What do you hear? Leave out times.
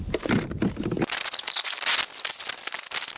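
Low rustling and bumping.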